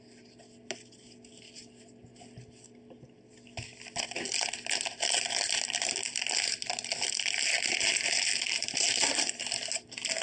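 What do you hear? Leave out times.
Packaging crinkling and tearing in three bursts as trading-card boxes and packs are torn open and handled by hand.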